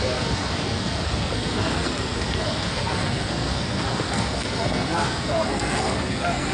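Shallow rocky mountain creek running over stones, a steady rush of water. Faint short voice-like sounds come through it a few times in the middle.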